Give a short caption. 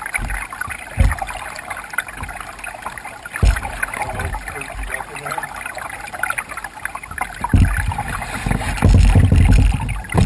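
A kayak being paddled, heard from a camera mounted on its bow: water moving along the hull and paddle strokes, with a few sharp knocks.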